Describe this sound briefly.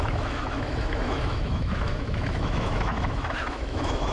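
Wind buffeting the microphone of a camera on a mountain bike riding a dirt trail, mixed with tyre roll and rattles of the bike over bumps.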